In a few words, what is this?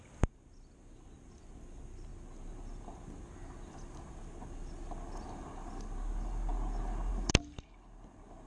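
air rifle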